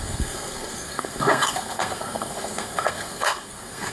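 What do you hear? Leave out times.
Scattered clicks and knocks as a fiberglass rifle stock with a newly fitted metal bottom metal is handled and turned over.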